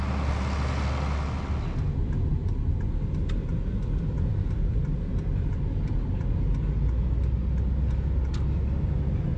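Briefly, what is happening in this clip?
Steady engine and road noise inside the cab of a diesel pickup truck driving along, with a few scattered light ticks.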